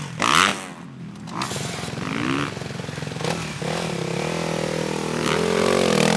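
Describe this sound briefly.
2016 Suzuki RM-Z250 motocross bike's four-stroke single-cylinder engine running and being revved.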